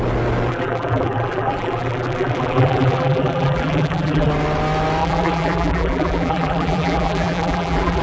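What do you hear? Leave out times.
Kart engine running hard on track, heard from inside the driver's helmet over rushing wind.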